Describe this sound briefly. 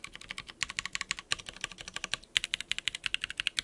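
Steady fast typing on a Platinum PT990 custom mechanical keyboard built with an aluminium plate, Prevail Nebula switches, TX stabilisers and GMK keycaps.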